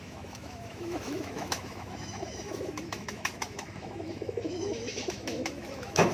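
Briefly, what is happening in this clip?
A flock of domestic pigeons cooing over one another as they feed, the low wavering coos going on throughout.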